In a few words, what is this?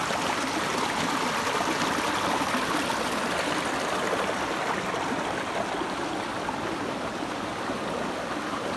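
stream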